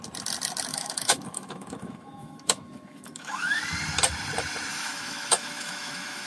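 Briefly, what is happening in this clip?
Milling machine spindle motor running steadily.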